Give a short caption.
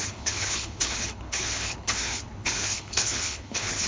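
Aerosol spray-paint can spraying in many short hisses.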